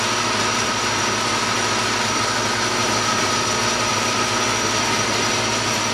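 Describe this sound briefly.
Metal lathe running, turning down a small metal pin: a steady whine with the hiss of the cut.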